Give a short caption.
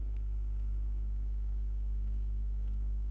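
Steady electrical mains hum with a buzzy stack of overtones, picked up by the recording microphone.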